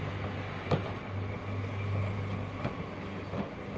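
Small concrete mixer running, its rotating drum giving a steady low hum, with a single sharp knock about a second in.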